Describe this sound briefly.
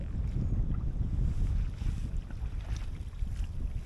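Wind buffeting the microphone in a loud, uneven low rumble.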